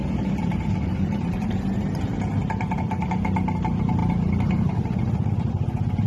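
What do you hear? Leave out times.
Small engines of motorcycles and auto-rickshaws running as traffic moves slowly through floodwater, a steady mix of engine hum and noise.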